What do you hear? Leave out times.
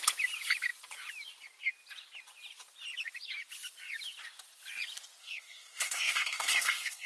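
A flock of brown leghorn hens calls and clucks continuously in short, high notes. About four brief, louder bursts of rustling stand out.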